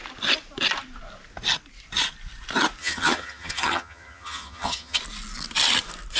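Hand tools knocking and tapping on strips of scrap metal and wood: a series of sharp taps, roughly two a second, then two longer scrapes about five and a half seconds in.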